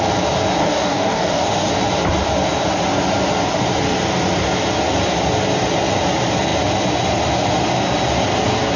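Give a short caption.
Rowenta vacuum cleaner running steadily.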